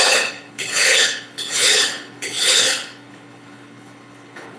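Knife blade being sharpened on the rough, unglazed back of a ceramic tile: four rasping strokes about a second apart, stopping about three seconds in.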